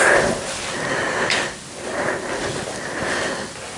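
A woman breathing out sharply once, briefly, during an exercise, then only faint room sound.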